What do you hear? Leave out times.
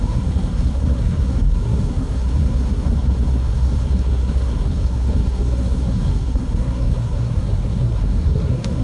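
Steady low rumble of a car being driven along a road, heard from inside the cabin: engine and tyre noise with no sharp events.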